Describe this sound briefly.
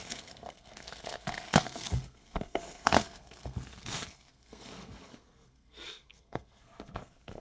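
Plastic shrink-wrap being torn and crinkled off a cardboard trading-card box, in irregular rustling spells with small clicks, the longest spell of crinkling coming late.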